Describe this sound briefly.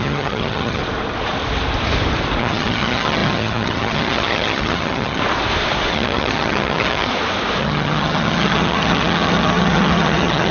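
Wind buffeting the microphone over rushing water, with the distant drone of the boat's MerCruiser 5.0L MPI V8 sterndrive engine.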